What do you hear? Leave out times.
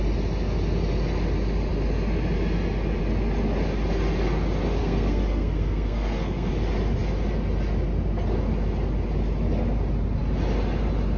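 XCMG XR360 rotary drilling rig running steadily while drilling, its Cummins diesel engine and hydraulics working under load.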